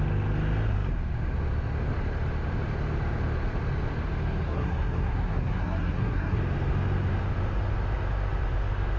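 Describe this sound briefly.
Steady low rumble of a motor vehicle's engine and road noise, unbroken and even in level.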